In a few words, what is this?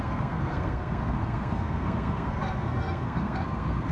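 animal calls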